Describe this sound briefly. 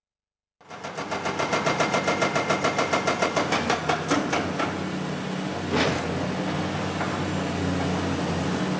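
Excavator-mounted Indeco hydraulic breaker hammering compact rock at a tunnel face: rapid, regular blows over the excavator's steady diesel engine.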